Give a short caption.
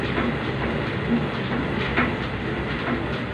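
Elliptical cross trainer running under steady pedalling: a continuous whir from the flywheel and linkage.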